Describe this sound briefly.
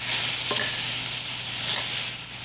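Apple slices sizzling in hot caramelizing sugar in a stainless steel skillet as they are stirred, the spoon clicking sharply against the pan a few times.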